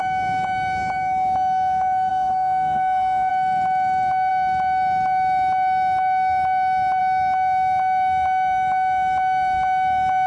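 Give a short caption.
Railway level crossing warning alarm ringing on and on: a steady high tone with an even beat of strikes running through it, and a low rumble underneath.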